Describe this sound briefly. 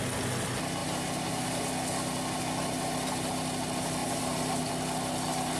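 Steady engine running from an ATV pushing a front-mounted RAMMY flail mower, whose own small petrol engine drives the cutter; the engine note shifts slightly a few times.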